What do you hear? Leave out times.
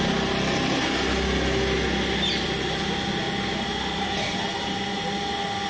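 A steady low electrical hum with a faint steady whine above it.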